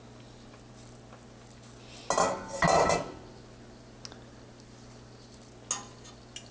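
A metal pot lid set down with a clatter about two seconds in, then a few light clinks of a fork against a ceramic plate near the end.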